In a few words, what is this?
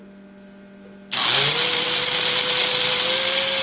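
toy train motor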